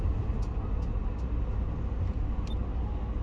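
Steady low rumble inside a moving van's cab, from its engine and the road.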